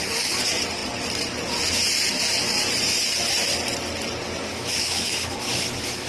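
Soft rustling and rubbing that comes and goes as plush stuffed toys are handled, over a low background hiss.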